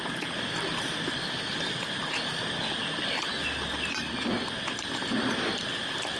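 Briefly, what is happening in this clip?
Noodle-eating sounds.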